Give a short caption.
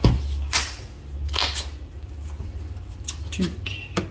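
Sleeved trading cards handled on a tabletop.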